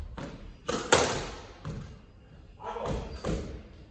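Squash ball knocks and thuds echoing around a glass-backed squash court: several sharp hits, the loudest just over a second in.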